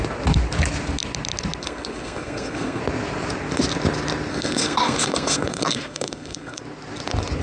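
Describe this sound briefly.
Handling noise from a handheld recording device being moved about.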